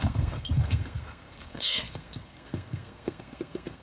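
Dog sniffing: one loud sniff about two seconds in, then a run of short, quick sniffs near the end. Dull handling rumble from the moving phone in the first second.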